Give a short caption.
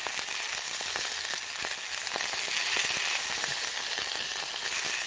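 Steaks frying in a pan on campfire coals: a steady sizzle.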